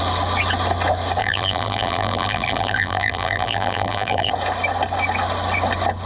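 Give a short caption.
Cockshutt 1850 tractor's engine pulling a moldboard plow through sod, a steady drone with many small clicks and rattles from the plow frame.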